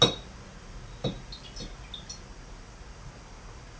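A utensil clinking against a glass jar while stirring: two sharp clinks about a second apart, then a few faint taps.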